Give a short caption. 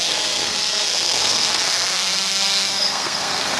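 DJI Phantom 2 quadcopter's electric motors and propellers whining steadily, heard from the camera on board. The pitch wavers up and down as the motors change speed while the drone climbs.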